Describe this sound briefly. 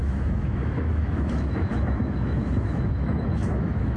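Distant New Year fireworks: a continuous low rumble of overlapping booms, with a handful of sharper cracks on top.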